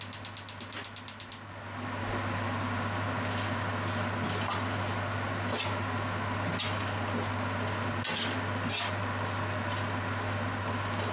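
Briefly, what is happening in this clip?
Chicken and vegetables sizzling in a nonstick frying pan while a plastic turner stirs them.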